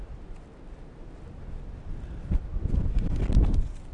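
Breeze gusting across the microphone: a low rumbling that swells louder in the second half.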